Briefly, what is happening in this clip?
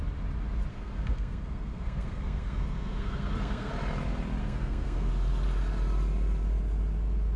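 Steady engine and tyre rumble heard from inside a moving Toyota's cabin.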